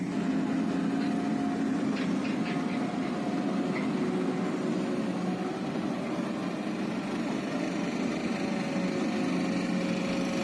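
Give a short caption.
Mitsubishi Fuso dump truck's diesel engine running steadily while its tipper bed is raised to unload coal.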